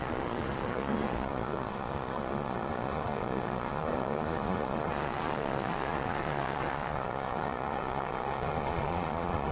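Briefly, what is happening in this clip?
Boeing 737 jet airliner on landing approach passing overhead.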